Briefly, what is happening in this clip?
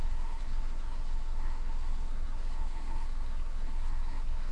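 Ford F-150 pickup's engine idling, heard from inside the cab: a steady low rumble with a thin, steady higher tone above it.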